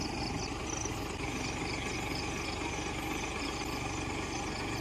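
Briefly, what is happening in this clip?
Night ambience.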